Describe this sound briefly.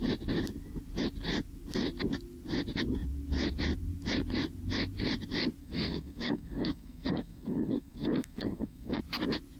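Ear pick scraping inside the ear of a binaural microphone.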